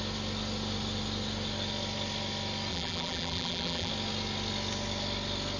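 Kyoto 50-litre oil-free 'silent' air compressor running: its twin-head pump and electric motor make a steady, even hum that neither rises nor falls.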